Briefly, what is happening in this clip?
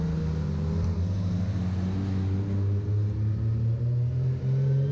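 Classic cars driving past one after another and accelerating away, their engine notes rising as they pull through the gears.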